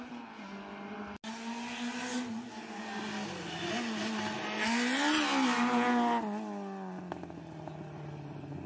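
Slalom race car's engine held at high revs, its pitch rising and falling with the throttle between gates. It is loudest about five seconds in as the car passes close, then fades. The sound cuts out for an instant about a second in.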